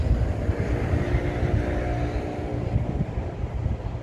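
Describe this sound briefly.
Wind rumbling on the microphone, with a motor engine passing by.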